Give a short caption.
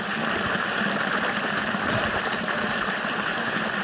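Water gushing up out of a borewell pipe and splashing onto the ground, with a steady machine hum underneath.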